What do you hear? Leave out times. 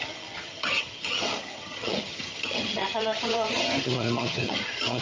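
Steel spatula stirring and scraping sliced onions frying in oil in a two-handled karahi.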